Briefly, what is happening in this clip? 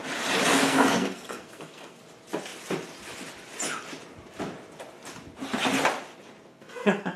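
Cardboard scraping and rustling as a window air conditioner is slid up out of its shipping box.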